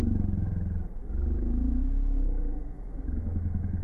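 Low, uneven rumble of wind buffeting the microphone outdoors, with no distinct event.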